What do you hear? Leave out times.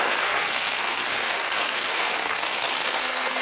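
Steady rush of wind and propeller noise on board a Ranger 2000 electric FPV plane in flight, with a faint steady motor whine.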